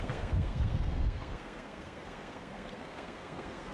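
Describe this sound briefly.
Sea waves washing and splashing among the concrete tetrapods of a breakwater, with wind on the microphone.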